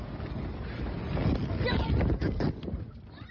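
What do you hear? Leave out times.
Steady low rumble of an inflatable's air blower, mixed with wind on the phone's microphone.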